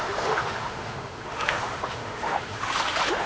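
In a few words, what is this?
waves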